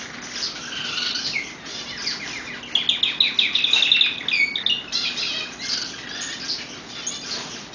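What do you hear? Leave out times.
Roller canary singing: rapid rolling trills and runs of quick repeated notes, among many short chirps.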